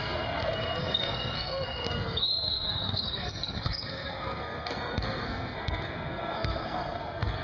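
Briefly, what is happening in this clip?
Basketball being dribbled and bounced on a gym's hardwood floor during a game, with players' indistinct voices and shouts.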